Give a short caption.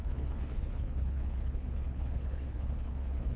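Steady low drone inside the cab of a Scania S500 truck cruising at highway speed: engine and road noise.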